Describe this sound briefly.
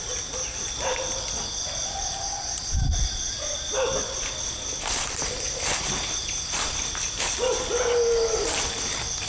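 A steady, high-pitched chorus of night insects.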